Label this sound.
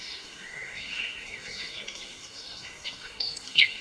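bird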